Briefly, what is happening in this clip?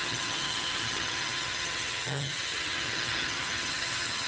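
Power drill spinning a round scrubbing brush over a fabric vehicle seat, with a steady motor whine and hiss throughout.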